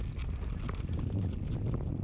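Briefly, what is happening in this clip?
Wind rushing over the microphone while a mountain bike rides a trail at speed, under a constant low rumble. Frequent short clicks and rattles come from the bike over rough ground.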